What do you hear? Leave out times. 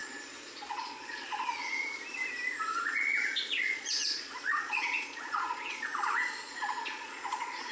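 A chorus of several songbirds chirping and trilling.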